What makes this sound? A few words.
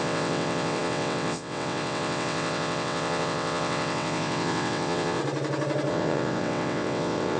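air compressor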